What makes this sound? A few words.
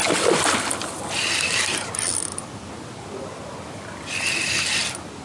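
fishing reel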